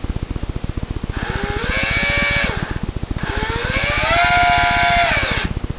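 Cordless drill driving screws through a gate clasp into a wooden door frame, in two runs with a short pause between. Each time the motor whine rises as it spins up and falls away as it stops, and the second run is longer and louder.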